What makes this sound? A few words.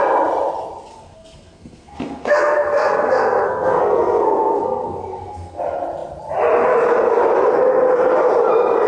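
dog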